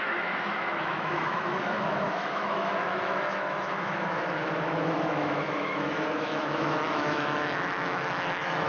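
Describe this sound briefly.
A pack of four-cylinder Four Fun stock cars racing on a short oval track, several engines overlapping and rising and falling in pitch as the cars accelerate, lift and pass by.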